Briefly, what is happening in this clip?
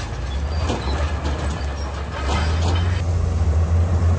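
Komatsu D68E crawler bulldozer working.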